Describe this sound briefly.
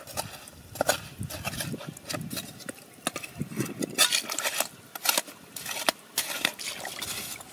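Metal hand trowel scraping and digging into wet, stony mud, many short strokes, mixed with water splashing and trickling as the mud is scooped and rinsed.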